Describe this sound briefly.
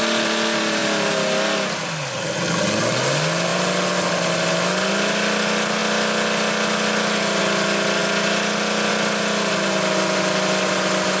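Evolution 160 radial model-aircraft gasoline engine running on a test stand with its throttle worked by radio.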